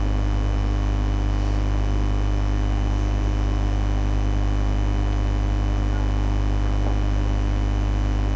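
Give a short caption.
Steady low electrical mains hum with a buzz of overtones, picked up by the recording.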